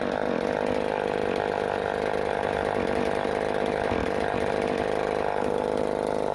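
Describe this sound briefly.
McCulloch Power Mac 6 two-stroke chainsaw (32.8cc) running steadily at idle.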